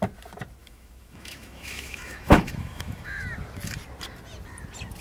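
A Maruti Suzuki Celerio's door is opened with a couple of light clicks, then slammed shut with one sharp thud about two and a half seconds in, the loudest sound. Birds call in the background after the slam.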